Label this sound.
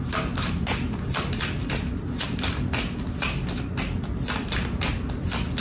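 card shuffling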